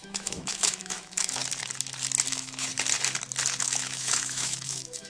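A small plastic postal packet being torn open and crumpled by hand: continuous irregular crinkling and crackling as the hands work the wrapping apart.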